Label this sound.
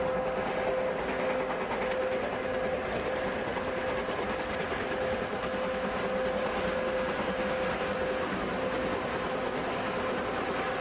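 freight train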